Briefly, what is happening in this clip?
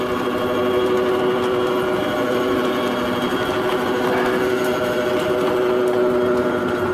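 Homemade ride-on miniature railway locomotive running along its track, its drive motor giving a steady whine of several held tones.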